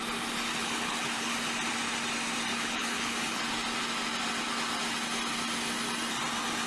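Hot-air rework station blowing with a steady hiss and a low steady hum underneath, while small surface-mount parts are reflowed on a graphics card board.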